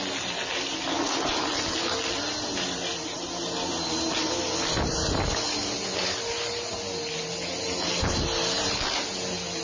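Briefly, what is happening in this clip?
Vacuum cleaner running steadily on carpet, its motor giving a constant whine, with irregular sharp crunches and rattles as hard debris scattered on the carpet is sucked up.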